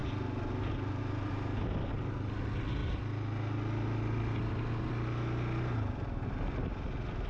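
Motorcycle engine running at a steady road speed, over tyre and road noise from the wet pavement. The engine's steady hum drops away about six seconds in.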